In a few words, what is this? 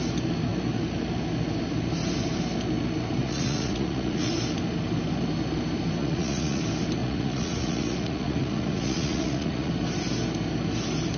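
airbrush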